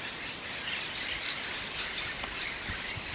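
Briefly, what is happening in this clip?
Wild birds chirping and calling in the background: many short, high chirps throughout, over a thin, steady high tone.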